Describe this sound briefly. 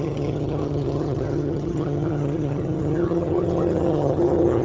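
An engine running steadily nearby, its pitch drifting slightly, with faint voices in the background.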